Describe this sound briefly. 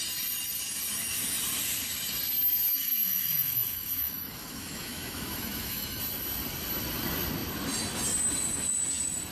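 Freight train of flatcars rolling steadily past a road crossing: a continuous rumble of steel wheels on rail, with high, thin wheel squeal coming and going.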